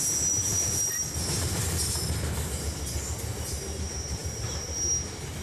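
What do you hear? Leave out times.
Container wagons of a freight train rolling past at close range: a steady rumble of wheels on rail with scattered clicks and clatter from the wheels over rail joints. A thin high-pitched wheel squeal comes and goes several times.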